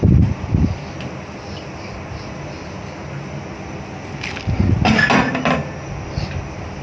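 Cooking pot being handled: two dull thumps just after the start, then a short clatter with a sharp metal clink about five seconds in.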